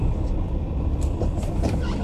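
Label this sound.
car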